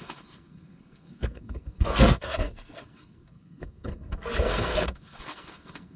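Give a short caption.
Gutter-guard installation on an asphalt shingle roof.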